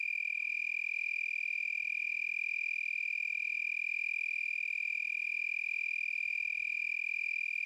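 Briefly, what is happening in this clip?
Male tree cricket singing with its clear wings raised and vibrating: a steady, unbroken, high-pitched trill on one pitch, easily mistaken for a tree frog.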